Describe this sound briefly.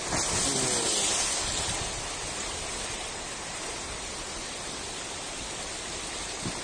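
Swollen, fast-flowing floodwater rushing past an eroding mud riverbank, a steady rushing noise with wind rumbling on the microphone.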